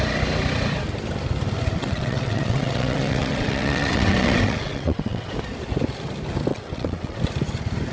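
Honda Foreman Rubicon 500 ATV's single-cylinder engine running under throttle on the move. It revs higher to a peak about four seconds in, then eases off, and irregular knocks and rattles follow as the quad bounces over rough ground.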